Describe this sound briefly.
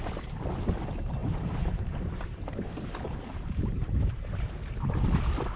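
Wind buffeting the microphone in a steady low rumble, with light splashing as a person wades through shallow water towing a kayak.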